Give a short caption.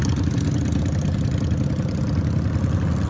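Motorcycle engine running steadily at idle, loud and close.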